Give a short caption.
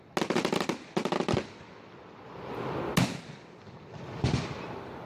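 Aerial fireworks display.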